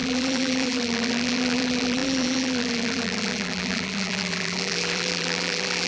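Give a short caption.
Electric motors and propellers of a small R/C multicopter buzzing loudly, heard through its onboard camera over a rush of air noise.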